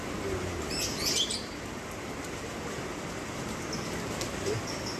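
Steady hiss of rain falling on wet ground, with a short scratchy burst from the rain-soaked pet lovebird about a second in. A cricket starts chirping in quick high pulses near the end.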